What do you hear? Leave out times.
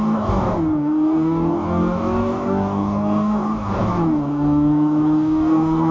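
Car engine accelerating hard from a standing start, recorded on board.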